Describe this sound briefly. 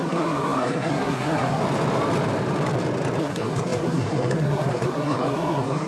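Roller coaster train running along its track, heard from a rider's seat: a loud, steady rumble of the wheels on the rails.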